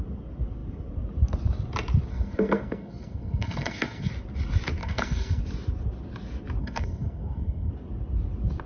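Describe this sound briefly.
Cardboard product boxes and plastic blister packaging handled on a wooden table: scattered light taps, clicks and rustles at an irregular pace.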